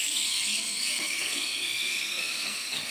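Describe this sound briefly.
Several radio-controlled semi trucks racing on dirt, their electric motors whining high, the pitch rising and falling with the throttle as they overlap. A few sharp knocks cut in.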